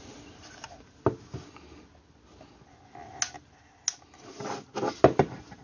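Handling noise from a small plastic ionic air purifier case turned over in the hands, with scattered light clicks and knocks, then a quick run of taps about four and a half seconds in as it is set down on a wooden bench.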